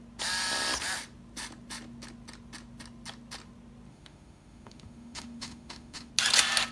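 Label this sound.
camera motor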